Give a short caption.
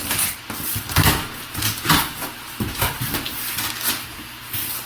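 Utility knife slitting packing tape on a sealed cardboard box and the cardboard flaps being pulled apart, in irregular scraping and tearing bursts, with brown kraft packing paper crinkling.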